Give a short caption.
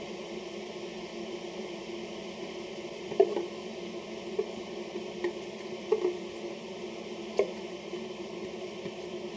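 Kettle heating water.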